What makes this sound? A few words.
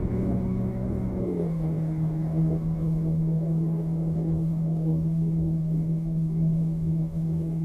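boat motor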